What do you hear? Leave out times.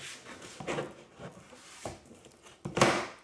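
Irregular hard-plastic clicks, taps and knocks as a hand grips and shakes a plastic cooler strapped down with bungee cords on a sit-on-top kayak.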